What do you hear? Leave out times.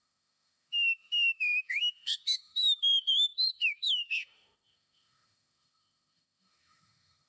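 Oriental magpie-robin singing.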